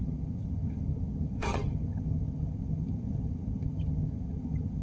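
An aluminium soda can set down on the counter with one sharp knock about one and a half seconds in, over a steady low hum of room tone.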